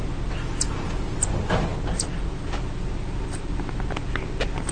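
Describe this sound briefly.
Baby marmosets giving short, very high-pitched squeaks, a dozen or so scattered through, over a steady low hum.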